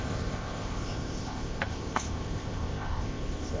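Steady low rumble of street traffic, with two short sharp clicks a little after the middle.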